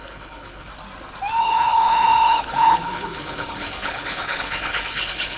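Sampled steam whistle from the ESU LokSound V5 sound decoder of a Rivarossi Gr741 H0 model steam locomotive: one long blast about a second in, then a short blast. It is followed by a rhythmic clatter as the model train runs past.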